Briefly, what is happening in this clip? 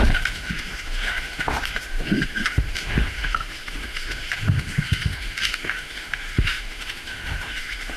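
Underwater ambience: a steady crackle of many scattered small clicks, with irregular low knocks and thumps now and then.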